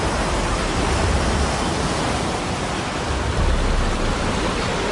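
Fast-flowing floodwater in a swollen river, a loud steady rush of water with uneven low rumbling underneath.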